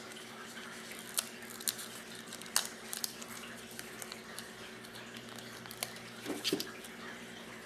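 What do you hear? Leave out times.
Soft rustles and scattered small ticks of paper sticker sheets being handled and stickers peeled from their backing.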